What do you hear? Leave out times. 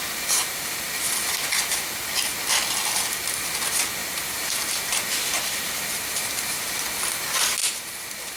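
Folded origami paper units of a modular kusudama rustling and crinkling as they are turned in the hands and tucked together. Scattered soft crackles, with a few sharper paper clicks.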